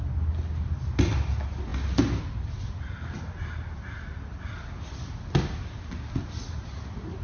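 Bodies scuffling and thumping on foam grappling mats during a jiu-jitsu escape drill, with a few dull thumps, the sharpest about five seconds in.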